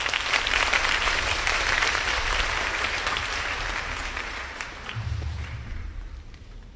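Audience applauding, the clapping thinning and dying away over the last couple of seconds.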